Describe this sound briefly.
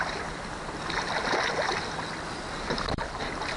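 Water splashing and sloshing as a big hooked catfish thrashes at the surface beside a canoe: several soft splashes.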